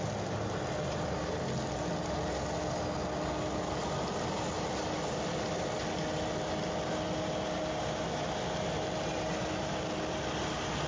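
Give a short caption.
Bobcat compact track loader's diesel engine running steadily while its brush cutter attachment mows tall weeds and grass.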